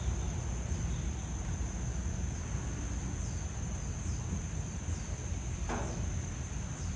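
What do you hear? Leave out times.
Insects, such as crickets, trilling steadily in one continuous high tone over a low rumble.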